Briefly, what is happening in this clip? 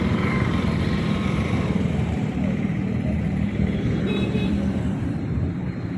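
Steady outdoor street noise, traffic and engines running, with voices in the background.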